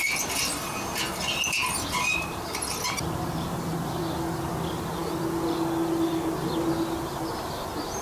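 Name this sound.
cat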